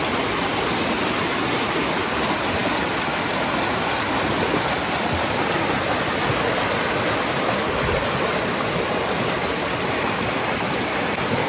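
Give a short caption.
River water rushing, a steady, unbroken rush with no change through the whole stretch.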